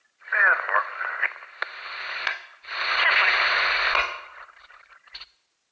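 A voice coming over a two-way radio, thin and band-limited, in short garbled transmissions broken by sharp clicks. It fades out about four and a half seconds in.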